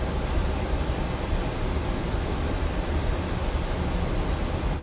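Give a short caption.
Steady background noise inside the cockpit of a parked Boeing 777-300ER: an even rush of air over a low hum.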